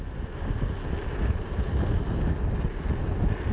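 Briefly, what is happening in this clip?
Steady, heavy wind buffeting on a handlebar-mounted GoPro's microphone during a fast mountain-bike descent, mixed with the rumble of the tyres on asphalt.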